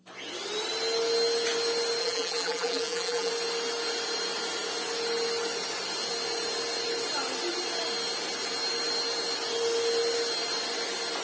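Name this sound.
vacuum cleaner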